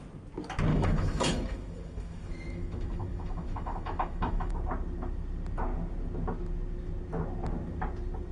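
Zremb passenger lift: a loud clunk about half a second in, then a steady hum with scattered clicks and rattles as the car travels. Near the end the car's sliding doors open.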